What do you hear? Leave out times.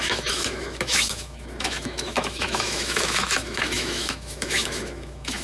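Scored cardstock being folded along its score lines and pressed flat by hand and with a small plastic tool: paper rustling and rubbing, with many short, light clicks and taps.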